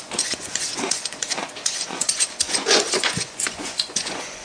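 Irregular clicks, taps and short scrapes of kitchen prep: utensils working vegetables on a cutting board and things set down on the counter.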